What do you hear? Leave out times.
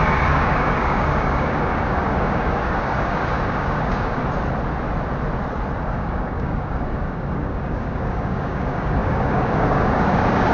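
Road traffic.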